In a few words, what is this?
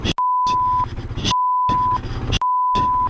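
censor bleep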